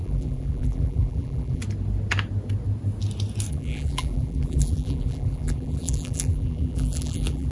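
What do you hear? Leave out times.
Plastic chocolate-bar wrappers crinkling and crackling in the hands as a bar is picked up, turned over and set back down, in short scattered crackles over a steady low hum.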